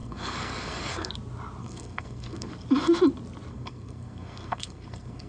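A person eating a forkful of instant fried noodles, with a breathy rush of air about half a second in. Around the middle come three short, loud hummed sounds from the mouth as the bite goes in, then soft chewing with small mouth clicks.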